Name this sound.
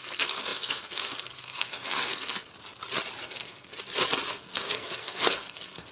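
plastic bag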